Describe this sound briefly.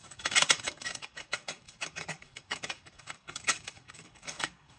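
Corroded metal phone parts and tweezers clicking and scraping against a stainless steel tray during disassembly. There are a few single clicks.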